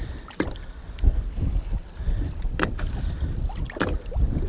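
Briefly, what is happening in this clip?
Small waves lapping and slapping against the side of a boat, a few short sharp splashes spread through, over a low rumble of wind on the microphone.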